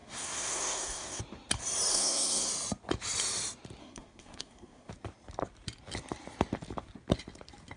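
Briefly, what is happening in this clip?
Vinyl water wing crinkling and rustling as it is handled and fills out.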